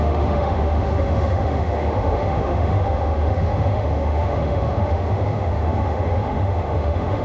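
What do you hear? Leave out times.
Steady running noise of a passenger train heard from on board: a loud, even low rumble with wheel-on-rail noise over it, without clear rail-joint clicks.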